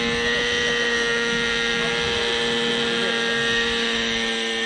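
Hirobo Shuttle radio-controlled helicopter in flight, its small two-stroke glow engine and rotor running at a steady pitch. The carburettor needle mixture can't be set right, so the engine won't rev out cleanly and runs sluggishly in flight.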